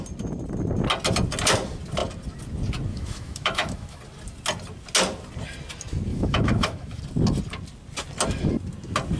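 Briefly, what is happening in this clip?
Hand ratchet clicking and socket tools clattering on a seized rear leaf-spring U-bolt nut.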